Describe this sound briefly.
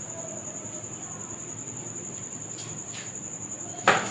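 A cricket trills steadily at a high pitch.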